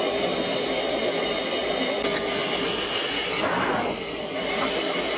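Jet aircraft engine noise, loud and steady, with a thin wavering high whine that comes in twice and a short falling tone about three and a half seconds in.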